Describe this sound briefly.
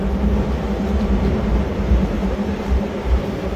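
Tugboat's diesel engine running steadily under way.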